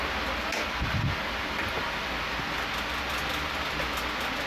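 Handling noises from unpacking a snake container: a sharp click under a second in, a soft low thump just after, and a fainter click, over a steady low hum.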